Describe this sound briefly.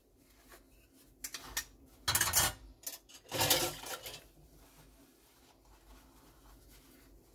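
Dishes being washed by hand in a stainless steel sink: ceramic bowls, stainless steel pots and cutlery clatter and clink against each other, in four short bursts with quieter stretches between.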